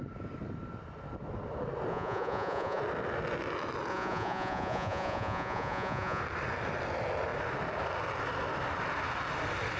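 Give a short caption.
F-35A Lightning II's single Pratt & Whitney F135 afterburning turbofan at takeoff power as the jet rolls down the runway and lifts off.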